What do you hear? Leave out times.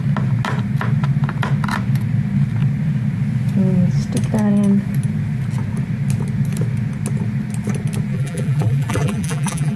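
Knife blade tapping on a plastic tray while spinach is chopped finely.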